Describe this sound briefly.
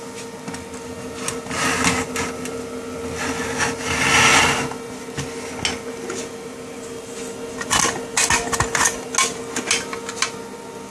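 Battery-operated tin toy running.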